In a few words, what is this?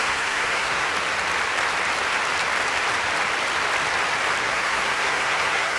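applause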